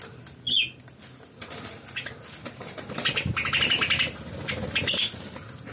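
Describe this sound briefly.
Budgerigars in a wire cage: wings flapping and fluttering as one bird takes off from the perch, with a few short high chirps.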